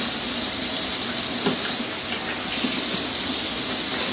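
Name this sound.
faucet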